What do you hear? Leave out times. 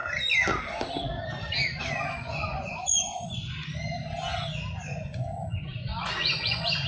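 Shrill chirping animal calls.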